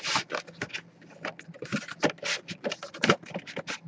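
A cardboard box being handled while a metal tin slides out of it: a quick run of short, irregular scrapes, rubs and taps of card on card and tin.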